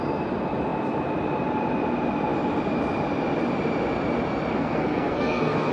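Commuter train approaching through the tunnel into an underground station: a steady, slowly building rumble with a faint high whine that drifts down in pitch, and a brief higher note near the end.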